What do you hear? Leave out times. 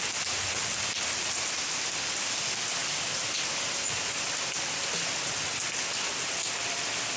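Steady rain falling, an even hiss with scattered drops ticking on nearby surfaces.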